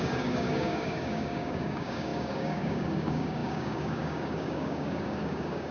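A steady low rumble of background noise, with the tail of a woman's laugh at the start.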